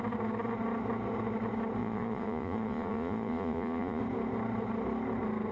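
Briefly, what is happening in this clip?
FPV quadcopter's motors and propellers buzzing steadily, picked up by the drone's onboard camera, the pitch wavering up and down with the throttle.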